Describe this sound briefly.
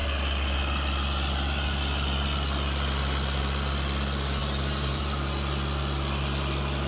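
Fiat 640 DT tractor's four-cylinder diesel engine running steadily while the tractor works a reversible plough.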